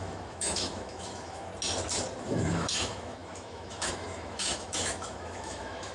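Metal spoon and fork clinking and scraping against ceramic plates in short, irregular clinks, the loudest cluster about two seconds in.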